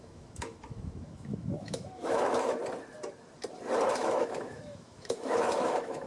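Recoil starter of a Snapper Ninja mower's Honda engine pulled four times, each pull a whirr about a second long, about one and a half seconds apart; the engine turns over without firing because the spark plug is not on.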